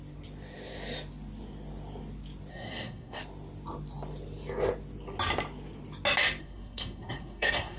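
A person eating close to the microphone: a spoon working on the plate, then a mouthful of rice noodles and papaya salad, with a few short sharp slurps and lip smacks in the second half.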